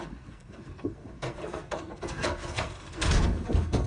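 Light knocks and thuds from a cat climbing carpeted stairs and bumping against a door at the top, growing heavier from about three seconds in.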